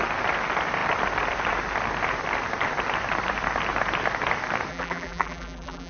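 Audience applauding, a dense patter of many hands that thins and dies away about five seconds in.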